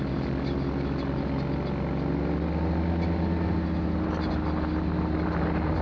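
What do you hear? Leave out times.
Quad (ATV) engine heard from onboard on a dirt track.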